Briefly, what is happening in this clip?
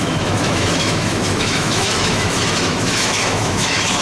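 Train passing close by, its cars rolling over the rails with a steady, loud rumble and some clicking of the wheels.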